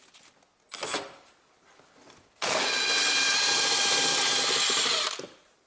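A cordless power tool spins a socket on a long extension to unscrew the central bolt of a Toyota Prius's right engine mount. It starts abruptly, runs at a steady speed for nearly three seconds, then winds down, after a few faint handling knocks.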